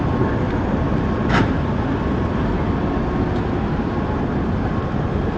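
Steady rumble of city traffic, cars, a tram and a van rolling across a cobbled intersection, with no horns. A brief sharp click sounds about one and a half seconds in.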